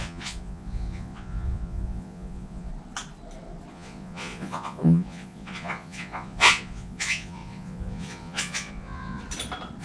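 Scattered clicks and knocks of hands and tools working on a bicycle handlebar and brake lever, with the sharpest knock about six and a half seconds in.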